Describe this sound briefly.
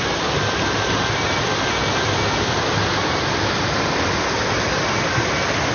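A small waterfall and the stream below it, rushing water making a steady, even noise.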